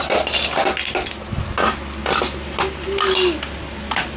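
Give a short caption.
Plastic Duplo building bricks clacking and knocking together in a quick, irregular run of sharp clicks.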